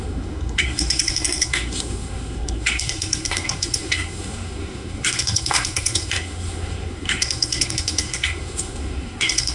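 A clock's mainspring being wound with a winged key under its wooden base: the winding ratchet clicks rapidly in short runs of about a second, five turns about two seconds apart.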